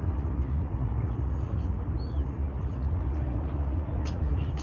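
A few faint, high bird chirps from waterbirds at the lake over a steady low rumble, with two sharp clicks near the end.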